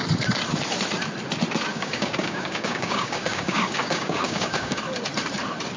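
Hoofbeats of a skewbald cob cantering on a wet arena surface: a quick, uneven run of hoof strikes, several a second.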